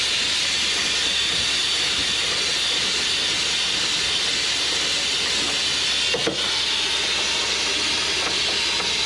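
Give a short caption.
Compressed air rushing out of a trailer's air-ride suspension airbags as they are deflated.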